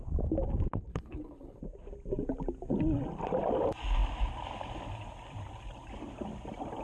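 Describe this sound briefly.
Pool water heard through a waterproof camera held underwater: muffled, uneven sloshing and gurgling.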